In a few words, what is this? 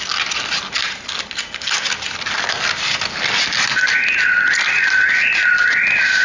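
paper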